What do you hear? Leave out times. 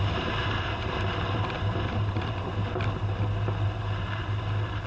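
Toyota Land Cruiser on the move: a steady low engine drone under rushing road and wind noise.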